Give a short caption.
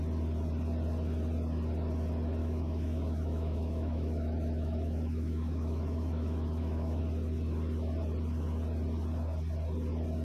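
Vans RV-6A's piston engine and propeller running steadily in cruise, a constant low drone heard from the cockpit.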